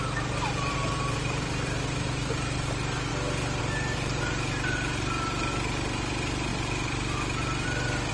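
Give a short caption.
A small engine running steadily at a constant speed, with faint high wavering calls coming and going over it.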